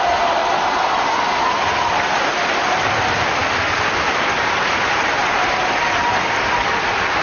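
Large opera-house audience applauding steadily, breaking in as the orchestra's final chord dies away.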